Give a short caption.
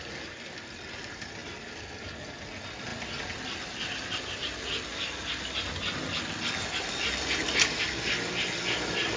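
American Flyer S-gauge toy steam locomotives running on the track: a steady motor and wheel-on-rail rumble with a fast rhythmic pulsing, broken by a few sharp clicks.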